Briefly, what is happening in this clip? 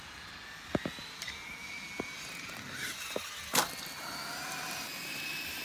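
Thunder Tiger eMTA electric RC monster truck driving over gravel: a high motor whine rises and falls with the throttle over a rough noisy rush.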